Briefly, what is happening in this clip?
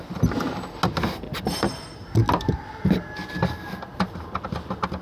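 Irregular clicks, knocks and metallic clinks of hand work with a small nut driver on a parking brake control module and its wiring harness connector.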